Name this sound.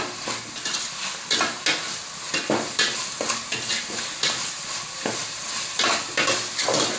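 stirring pot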